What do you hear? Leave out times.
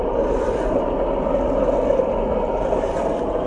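1/10-scale RC crawlers' electric motors and geared drivetrains whirring steadily under load as the tyres churn and scrape through sticky mud.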